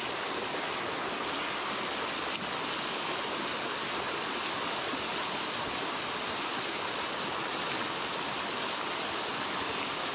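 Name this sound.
stream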